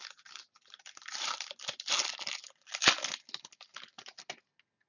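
Crinkly plastic wrapping crumpled and rustled by hand, loudest in the middle, with one sharp crackle about three seconds in.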